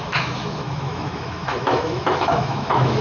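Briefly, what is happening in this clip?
Table tennis ball clicking off the paddles and table in a rally.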